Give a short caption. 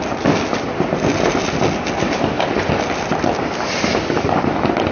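New Year's Eve fireworks and firecrackers going off all around: a dense, continuous run of bangs and crackles.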